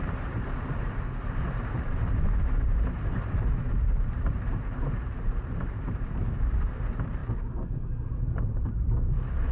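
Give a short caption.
Rain pattering on a car's roof and windscreen, heard from inside the cabin over the low rumble of the car driving.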